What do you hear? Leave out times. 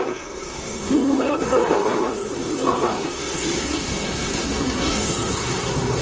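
Clinchfield 800 diesel locomotive rumbling as it comes through the tunnel.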